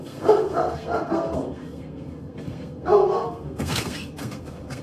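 Dogs barking off-camera in a small room, several short barks in the first second and a half and another about three seconds in, followed by a few sharp knocks around four seconds in.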